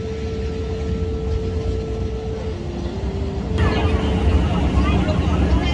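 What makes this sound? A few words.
train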